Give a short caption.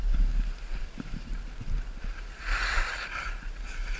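Wind rumbling on the microphone of a camera riding down a snowy ski run.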